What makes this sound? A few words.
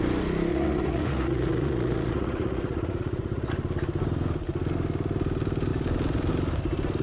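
engine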